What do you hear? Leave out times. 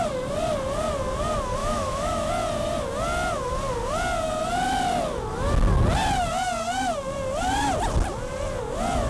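FPV racing quadcopter's four Emax 2205 2300KV brushless motors and propellers whining in flight, the pitch rising and falling constantly as the throttle is worked, with a rushing hiss of prop wash underneath.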